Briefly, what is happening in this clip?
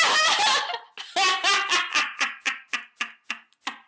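A man laughing hard: a sharp breath.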